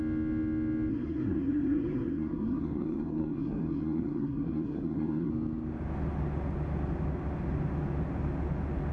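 Boeing 737 jet engines and cabin noise heard from a window seat in climb: a steady drone with a few held tones. About five and a half seconds in it changes abruptly to an even rushing noise of engines and airflow at cruise.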